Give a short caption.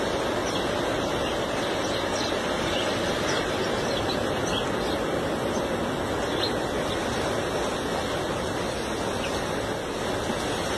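A steady rushing outdoor background noise, with faint short high chirps of small birds now and then.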